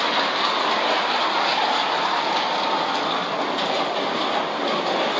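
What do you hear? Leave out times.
Early Lionel 2 7/8-inch gauge electric toy trolley train running on its two-rail track: a steady whirring and rattling of the motor and metal wheels on the steel rails.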